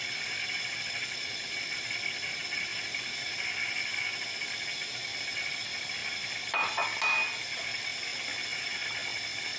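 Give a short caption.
Utensils clinking on kitchenware over a steady faint hiss.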